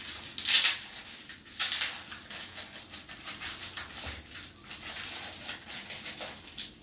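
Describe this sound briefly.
Tiny plastic building pieces being handled and fitted together: scattered light clicks and rustling.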